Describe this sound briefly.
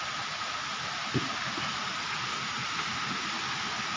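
A steady hiss runs throughout, with a few soft thuds of footsteps on a muddy dirt path.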